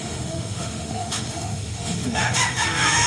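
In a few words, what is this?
rooster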